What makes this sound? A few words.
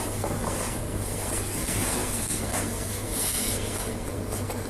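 room tone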